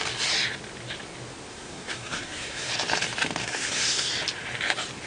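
Paper pages of a sticker book being turned and handled: a few soft rustles with light ticks, the loudest about four seconds in.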